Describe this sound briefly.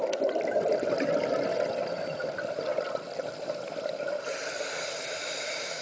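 Underwater sound picked up by a camera in a dive housing: a steady muffled rush of water.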